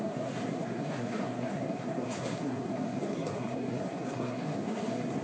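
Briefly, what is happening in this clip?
Steady machine hum with a constant mid-pitched tone over a broad noisy rumble, unchanging throughout, with a few faint clicks.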